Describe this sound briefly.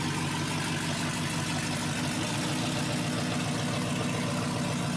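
Chevrolet Silverado pickup's engine running steadily at low revs.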